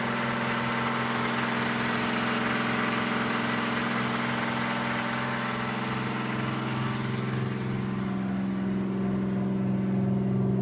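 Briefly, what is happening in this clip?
Turbocharged inboard marine diesel engine running steadily.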